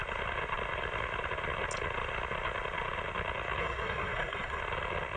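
AM-demodulated CB channel 6 from a software-defined radio receiver: a station keyed up without speaking, heard as a loud, steady rush of harsh static with a few faint steady tones in it.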